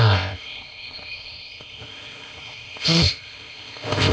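A man with a head cold making nose and throat sounds. A low groan comes at the start, a short sharp sound falling in pitch about three seconds in, and a rough noisy blow or sniff near the end, over a faint steady high whine.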